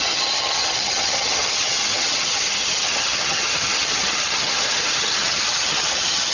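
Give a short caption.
Abrasive chop saw cutting through a steel exhaust pipe with a loud, steady grinding whine.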